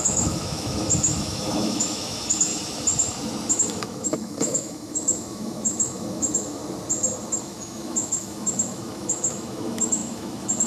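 An insect chirping in short, high-pitched pulses, two or three a second, often in pairs or triplets. A couple of faint clicks come about three and four seconds in, and the sound cuts out briefly near the end.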